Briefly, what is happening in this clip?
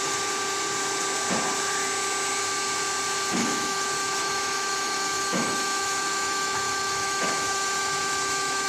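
Injection molding machine running.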